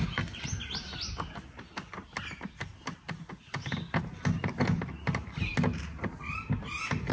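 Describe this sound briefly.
Screwdriver turning out the screws under the plastic pull handle of a Suzuki Mehran door panel, giving a string of small sharp clicks and scrapes of the bit in the screw heads. Birds chirp in the background.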